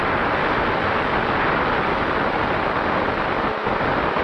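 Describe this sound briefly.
Airflow and propeller noise heard on the onboard camera of a radio-controlled Cessna 188 model plane in flight: a loud, steady rush of wind over the microphone with the motor and propeller, and a faint steady tone running underneath.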